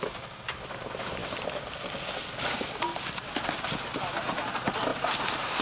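Crunching and clattering of loose stones and dry leaves as a small 4x4 crawls slowly over a rocky trail, with irregular knocks of rock against tyre and underbody.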